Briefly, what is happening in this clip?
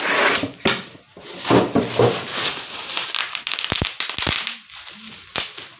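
Bubble wrap and cardboard packaging crinkling and rustling as hands tear open a box and pull out a plastic-wrapped item.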